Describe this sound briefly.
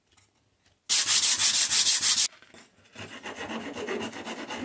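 Hand tools cutting and scraping wood in separate short bouts. First comes a soft scraping.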